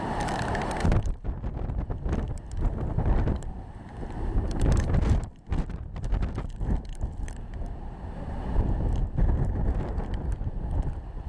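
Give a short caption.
Microburst winds with driving rain, loud gusts swelling and falling in waves and blasting the microphone.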